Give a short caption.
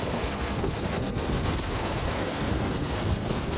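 Wind buffeting the microphone over the steady roar of a small single-engine jet trainer's turbojet as it flies past.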